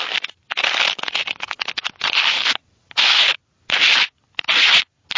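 Fingers rubbing and scraping on an iPod Touch and its clip-on lens close to the device's microphone while screwing a wide-angle lens onto a macro lens, in about eight short scratchy bursts with silent gaps between them.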